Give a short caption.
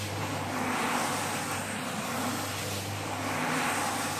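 Single-disc rotary scrubber running with a steady low electric-motor hum while its spinning brush scrubs a wet, foam-soaked shag rug.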